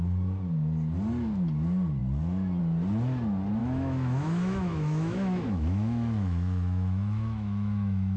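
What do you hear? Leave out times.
Side-by-side UTV engine idling steadily.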